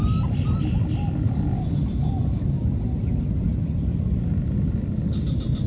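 Outdoor ambience: a steady low rumble, with a few faint bird chirps in the first second and a thin steady high tone.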